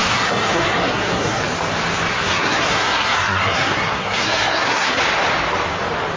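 Ice hockey arena ambience during live play: a loud, steady rushing noise that swells and eases every second or two, with no clear single event.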